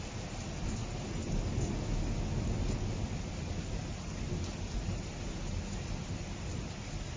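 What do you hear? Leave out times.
Heavy rain falling steadily, with the fine ticking of drops on nearby surfaces.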